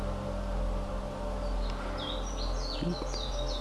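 A small songbird chirping: a run of short, high, falling notes in the second half, over a steady low hum.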